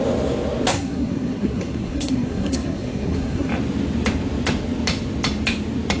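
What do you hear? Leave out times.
Farrier's hammer striking a red-hot steel horseshoe on an anvil, forging it to shape.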